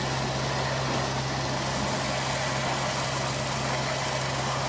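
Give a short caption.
500-bar high-pressure water-jetting pump and surface cleaner running steadily.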